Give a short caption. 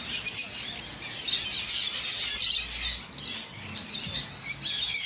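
A flock of small aviary birds chirping and chattering, with many short high calls overlapping throughout.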